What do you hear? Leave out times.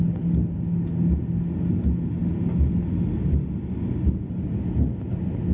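Cabin noise of a Boeing 737-800 taxiing: a steady low rumble with a steady hum from its CFM56 turbofans at taxi power, with soft low thumps as it rolls along.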